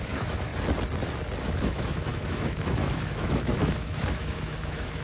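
Yamaha YZF-R6's 600cc inline-four engine running as the bike is ridden, under heavy wind noise buffeting the microphone.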